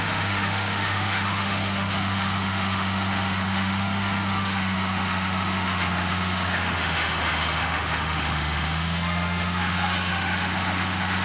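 Komatsu D63E crawler bulldozer's diesel engine running steadily under load as the dozer pushes dirt and rock with its blade; its note shifts slightly about nine seconds in.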